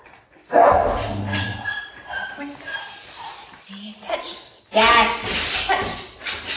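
A 16-week-old standard schnauzer puppy barking and yipping in play, loudest about half a second in, with another run of barks from about four and a half seconds in.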